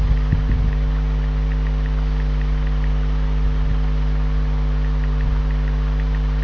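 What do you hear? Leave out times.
Steady electrical mains hum on the recording, made of several low tones held throughout over faint hiss.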